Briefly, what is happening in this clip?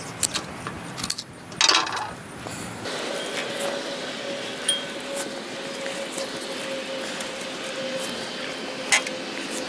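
Floral pruners snipping aster stems into smaller sprigs.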